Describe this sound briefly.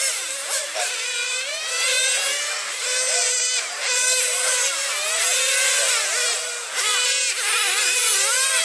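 Several radio-controlled race cars' small high-revving engines screaming as they lap, their pitch rising and falling again and again as they brake and accelerate through the corners, the sounds of several cars overlapping.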